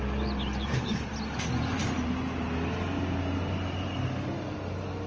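Heavy tanker truck's diesel engine running steadily at low speed as it drives through mud, with a few knocks from the truck early on.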